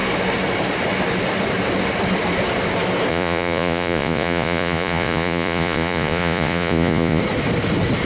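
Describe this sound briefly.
Double-headed GBRf Class 66 diesel freight train passing close by with loaded bogie sand hopper wagons.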